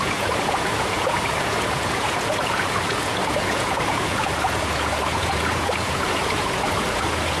中路坑, 桃米里, Puli Township - small waterfall and Stream
small waterfall, small Stream
Zoom H2n MS+XY
Nantou County, Taiwan, 16 September 2016, 12:03